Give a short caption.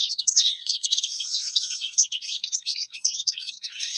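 A group of small finches singing and twittering together: a dense, continuous high chatter of many overlapping songs, trills and chirps, with no pause.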